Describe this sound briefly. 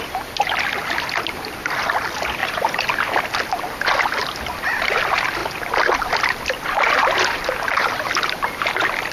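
Kayak paddle strokes in calm water: the blades dip, pull and lift out with repeated splashing and dripping.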